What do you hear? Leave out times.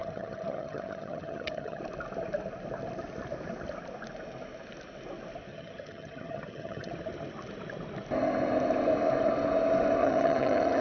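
Underwater ambience of water noise.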